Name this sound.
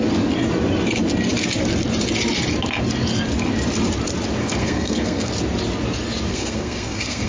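plastic handling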